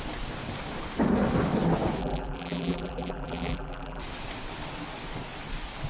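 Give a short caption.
Steady rain.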